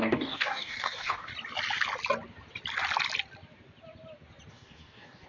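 Water splashing and trickling as hands and a plastic bottle fish trap are worked in shallow muddy water. The splashing is busy for the first three seconds or so, then drops away.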